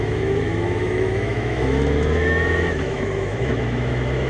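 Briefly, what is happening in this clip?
Motorcycle engine running as the bike is ridden at low speed.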